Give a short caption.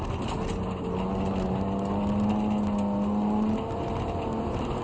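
Rally-prepared BMW E30 with a swapped-in M50 2.5-litre straight-six, heard from inside the cabin at full stage pace. The revs climb through each gear and drop at the shifts, over loose gravel road noise with stones ticking against the car.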